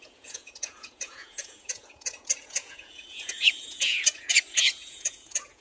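Little black cormorant chick's begging calls: rapid irregular clicks and short raspy squeaks, getting louder and more crowded about halfway through, over a faint steady high-pitched tone.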